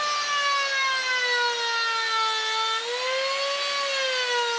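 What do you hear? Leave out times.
Small corded high-speed power carving tool whining as it grinds wood, its pitch dipping and recovering as it bites into the carving.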